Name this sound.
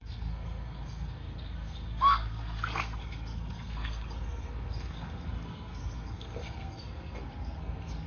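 goose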